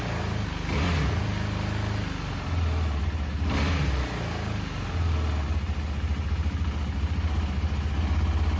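KTM Duke 390's 373 cc single-cylinder engine idling, with short throttle blips about half a second in and again about three and a half seconds in, then switched off near the end. For a single it sounds a little bit quiet.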